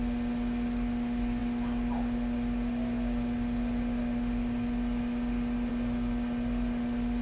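A steady hum at one constant pitch with fainter overtones above it, unchanging throughout.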